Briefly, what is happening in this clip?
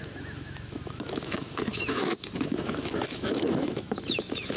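A knife blade slicing through packing tape and cardboard on a parcel, in short irregular scrapes, clicks and crackles.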